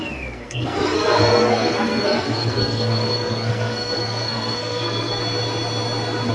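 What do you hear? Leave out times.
Bagless upright vacuum cleaner running with a steady motor hum and high whine.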